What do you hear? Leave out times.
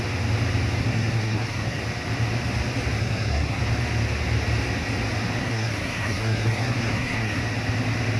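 Steady low hum and even hiss of room noise, with no distinct events.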